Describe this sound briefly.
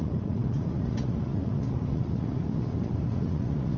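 Steady cabin noise inside an Airbus A330 descending on approach: a low rumble from the engines and airflow. A few brief clicks sound over it.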